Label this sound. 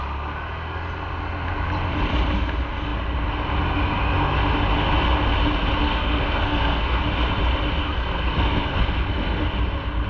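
motorcycle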